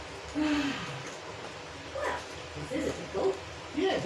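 Short wordless vocal sounds from a person: one falling "ooh"-like hum about half a second in, then a few brief broken sounds in the second half.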